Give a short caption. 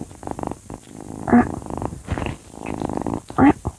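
Kitten purring softly and steadily, close up.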